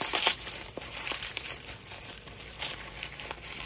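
Packaging crinkling and crackling in irregular bursts as hands pull and tug at it, trying to tear it open, the loudest crackles in the first half-second.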